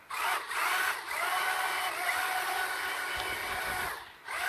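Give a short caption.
Megalodon Storm amphibious RC stunt car's electric motors whining as it drives through shallow water.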